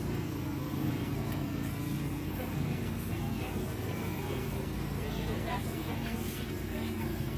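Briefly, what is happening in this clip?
An engine running steadily, a constant low hum, under the chatter of people nearby.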